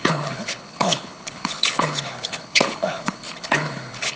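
Tennis ball struck back and forth with rackets in a quick volley exchange: about five sharp hits, roughly one a second.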